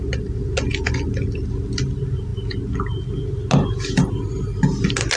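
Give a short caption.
A ShengShou 3x3 speedcube turned fast by hand: dense runs of plastic clicking and clacking as the layers snap round, on a cube the owner finds stiff to turn.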